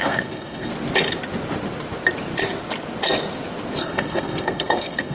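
Light metallic clicks and taps, about six spread unevenly, as a new cylinder is worked down over the piston and rings of a Yamaha YFZ450R engine, with the last one near the end a little louder.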